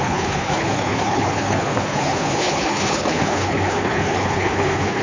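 Spray booth ventilation running: a steady low hum with a constant rush of air.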